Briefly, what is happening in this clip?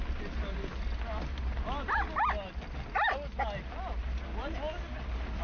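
Wind rumbling on a ride camera's microphone.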